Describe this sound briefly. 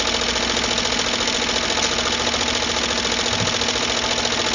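Commercial embroidery machine running at speed, stitching down a sublimated twill applique: a steady, fast needle clatter.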